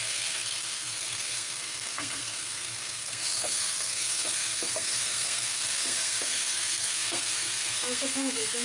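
Onions, bay leaves and green chillies sizzling in hot oil in a nonstick kadai while a wooden spatula stirs and scrapes the pan. The sizzle gets louder about three seconds in and cuts off abruptly near the end.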